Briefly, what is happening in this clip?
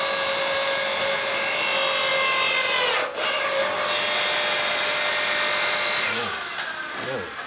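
Electric log splitter's motor and hydraulic pump running loud and steady as the ram presses a thick log against the wedge without splitting it.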